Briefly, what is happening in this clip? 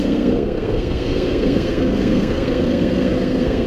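Motocross bike engine running close up as it is ridden on a dirt track.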